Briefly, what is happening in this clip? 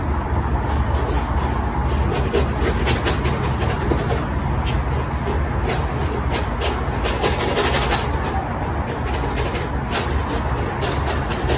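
Paintbrush stroking and dabbing thick paint across a canvas: faint, irregular scratchy strokes over a low steady hum.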